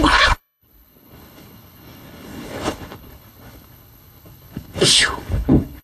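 A sneeze: a loud, sharp burst about four and a half seconds in that falls in pitch, followed by a shorter sound just after, with a softer breathy swell a couple of seconds before it.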